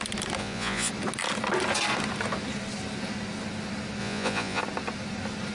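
A person drinking from a glass close to a desk microphone, with small clicks and knocks as the glass is handled and set back down on the wooden desk; the loudest moment comes about one and a half seconds in.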